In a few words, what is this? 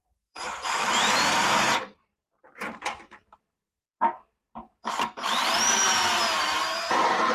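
cordless drill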